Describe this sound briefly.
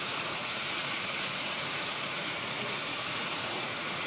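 Sliced onions and halved cherry tomatoes sizzling in hot oil in a frying pan: a steady hiss, with a few light taps of the spatula.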